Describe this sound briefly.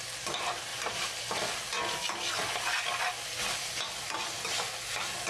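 A slotted spoon stirring and scraping mutton liver masala around a stainless steel pan, with frequent clicks and scrapes over a steady sizzle of the simmering masala.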